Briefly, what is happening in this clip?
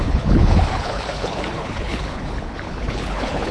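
Small sea waves lapping and splashing against shoreline rocks, with wind on the microphone.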